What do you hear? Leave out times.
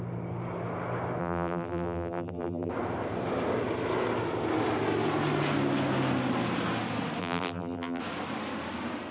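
Airbus A400M Atlas's four turboprop engines and eight-bladed propellers in a low flypast.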